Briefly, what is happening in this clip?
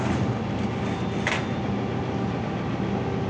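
Press brake running with a steady motor hum while steel sheet is handled and bent in it, with several sharp metallic clanks as the sheet is pushed against the tooling and the bend is made.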